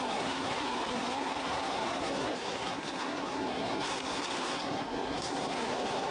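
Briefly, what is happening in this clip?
Snack-factory packaging machinery running steadily, with many small clicks and crackles as plastic snack packs and crisp seaweed rolls are handled.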